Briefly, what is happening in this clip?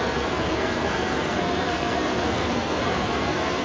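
Automatic car wash equipment running.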